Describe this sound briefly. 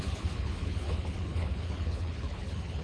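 Vintage steel passenger coaches rolling past on the rails: a steady rumble of wheels with a few faint clicks over the rail joints, slowly fading as the train draws away.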